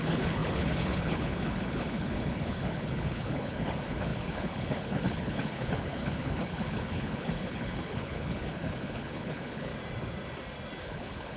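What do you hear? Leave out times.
Freight train's empty bulkhead flatcars rolling past at close range.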